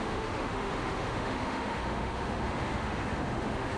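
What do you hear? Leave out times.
Komatsu crawler bulldozer working, its diesel engine running under load as it pushes dirt, the engine note wavering up and down.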